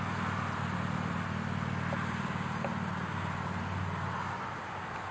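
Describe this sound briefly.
Steady outdoor background noise with a low hum.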